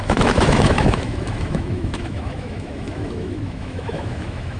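A dense flock of feral pigeons feeding and cooing, with a brief loud flurry of flapping wings about half a second to a second in.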